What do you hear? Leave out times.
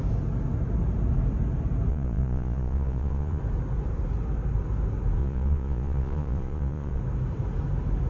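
Inside a Mercedes-Benz W206 C-Class cruising at a steady speed: a steady low rumble of tyre and road noise.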